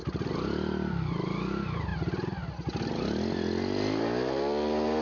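Motocross motorcycle engine revving up and down several times under load in mud, then, after a brief dip about two and a half seconds in, climbing steadily to high revs and holding there.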